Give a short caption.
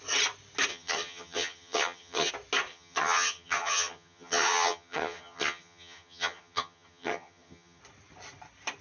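Metal spatula stirring dry semolina in a kadhai: many sharp clinks of the spatula striking the pan, with a few longer scraping sweeps through the grains. This is the rava being dry-roasted for upma.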